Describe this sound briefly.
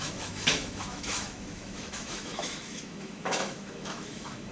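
Kitchen handling sounds: scattered clinks and knocks of a metal mixing bowl and frying pan on a gas stove.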